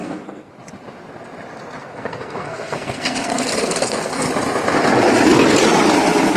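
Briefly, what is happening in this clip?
Unpowered gravity-racing carts rolling fast downhill on asphalt past the camera, their wheels giving a rushing rumble that builds and fades with each pass. Four such passes, each cut off suddenly by the next.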